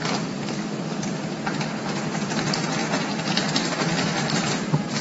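Plastic bag of wheat flour crinkling and crackling faintly as it is handled, with a steady low hum underneath.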